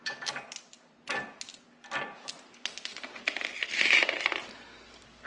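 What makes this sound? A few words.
impact wrench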